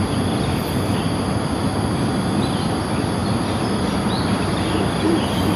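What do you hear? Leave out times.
Steady high-pitched chorus of insects trilling without a break.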